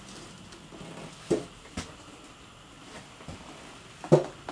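A few short knocks and bumps: two about a second and a half to one and a half seconds in, then the loudest about four seconds in, with a smaller one just after.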